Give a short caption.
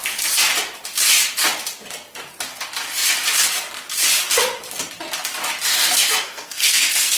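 Latex 260 modelling balloons squeaking and rubbing against each other and against the fingers as pinch twists are made in the bubbles, in irregular squeaks and rubs with a few short high squeals.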